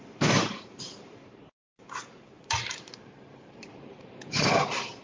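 A few short knocks and clatters, the loudest about half a second in and another near the end, with two smaller ones in between, over quiet room tone.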